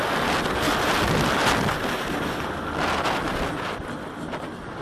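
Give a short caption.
Iron Rattler, a steel-track hybrid roller coaster, going down its first drop as heard from the front seat.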